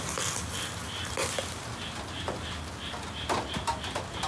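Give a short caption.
Charcoal grilling under chicken gizzard yakitori skewers: scattered sharp pops and crackles from the meat and the coals in a shichirin.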